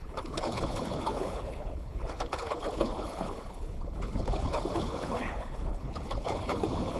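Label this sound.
water sloshing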